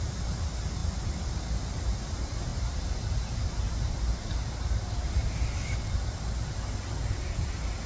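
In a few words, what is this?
ambient noise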